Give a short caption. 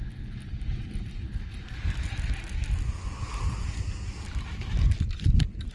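Wind buffeting the microphone in an uneven low rumble.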